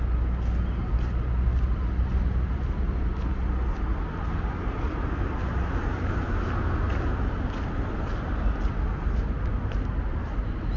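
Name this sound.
wind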